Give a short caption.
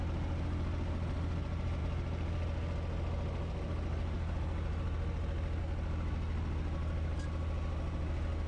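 UTB 445 tractor's three-cylinder diesel engine running steadily as the tractor drives, a loud, even low drone heard from inside the cab.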